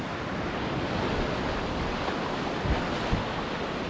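Ocean surf breaking and washing up a sandy beach, with wind on the microphone and two short low bumps about three seconds in.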